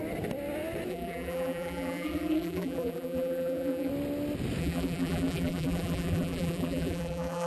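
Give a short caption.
Turbocharged Honda K20 engine at wide-open throttle in a roll race, its pitch climbing through the revs and dropping sharply at each upshift.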